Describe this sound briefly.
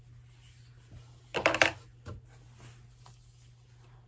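Handling noise on a phone's microphone.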